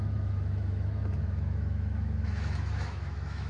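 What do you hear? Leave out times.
Compact wheel loader's engine running steadily under load as it drags felled trees through the forest floor, loud heavy work.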